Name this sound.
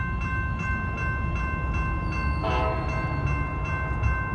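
crossing bell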